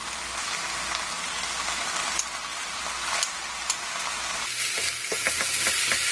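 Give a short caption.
Pork and sour kimchi sizzling as they are stir-fried in a frying pan, with wooden chopsticks clicking and scraping against the pan as they are turned.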